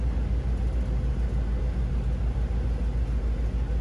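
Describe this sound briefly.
Vehicle driving slowly on a snow-covered road, heard from inside the cab.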